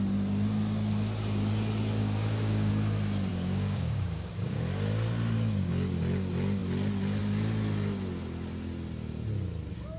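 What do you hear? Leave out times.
Can-Am Renegade ATV engine revving hard as the quad ploughs through a deep mud puddle, its pitch rising and falling with the throttle, with mud and water splashing.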